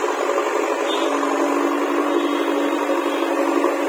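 JCB backhoe loader's diesel engine running steadily under load as the machine drives with a loaded front bucket. A steady pitched hum comes in about a second in.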